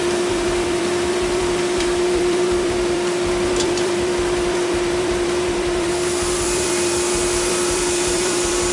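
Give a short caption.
Large industrial firewood processing line running.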